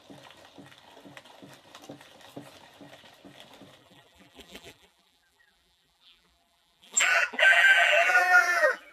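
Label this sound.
rooster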